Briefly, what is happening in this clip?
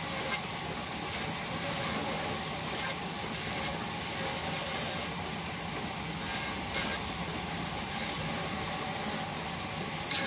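Large table band saw running steadily and ripping wooden planks fed through its blade.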